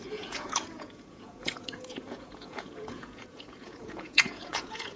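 Chewing mandarin orange segments, with scattered sharp, wet clicks from the mouth.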